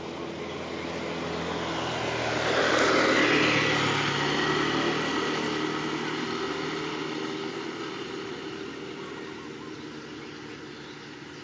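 Motorcycle engine passing by: it grows louder to a peak about three seconds in, then slowly fades away.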